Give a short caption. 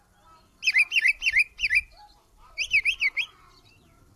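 Oriental magpie-robin singing: short, loud phrases of rapid, repeated up-and-down whistled notes with pauses between them.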